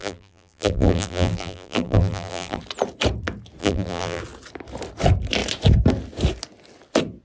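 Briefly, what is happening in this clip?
Hands squeezing, kneading and poking glossy slime: irregular sticky clicks and squelching pops, with two short pauses.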